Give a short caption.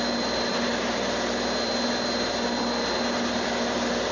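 Electric angle-bar bending machine running steadily as it rolls a steel bar into coiled rings. It makes a constant motor-and-gear drone with a thin, high, steady whine.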